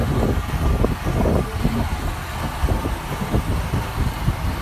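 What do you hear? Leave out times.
Motorcycle riding in traffic: its engine running under a low, uneven rumble of wind buffeting the microphone.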